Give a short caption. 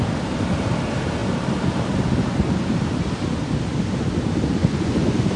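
Heavy storm-swell ocean surf breaking and washing ashore: a steady, deep, loud wash of waves.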